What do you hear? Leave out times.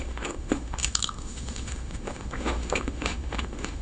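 Biting into and chewing a croquette-style fried bread with a crispy, oily crust and a chewy glutinous-rice dough: many small crisp crackles and chewing sounds throughout.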